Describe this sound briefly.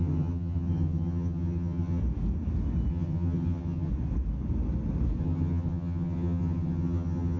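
Boeing 737-800's CFM56-7B turbofan engines at takeoff thrust, heard from inside the cabin during the takeoff roll: a loud, deep, steady roar.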